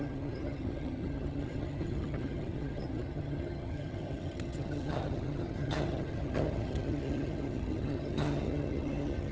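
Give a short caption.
Freight train of autorack cars rolling past, loud.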